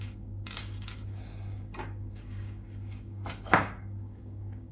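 Small clicks and rustles of fishing tackle, line, hooks and a lead sinker, being handled on a wooden tabletop, with one sharper knock a little after three seconds in. A steady low hum runs underneath.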